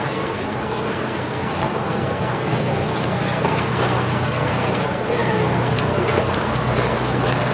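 Motor cruiser's engine running with a steady low hum over a background hiss, the hum growing a little stronger about halfway through as the boat comes closer.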